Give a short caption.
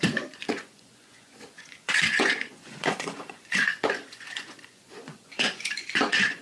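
Plastic pill bottles clattering and rattling on a wooden dresser top as a cat paws at them.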